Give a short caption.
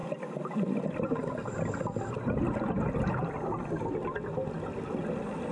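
Underwater sound picked up through a GoPro housing.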